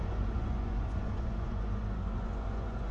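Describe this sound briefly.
1972 International 574 tractor engine running as the loader tractor drives across concrete.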